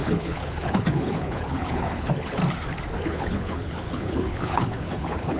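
Wind buffeting the microphone over a steady low rumble, with choppy waves slapping against a small boat's hull in irregular knocks and splashes.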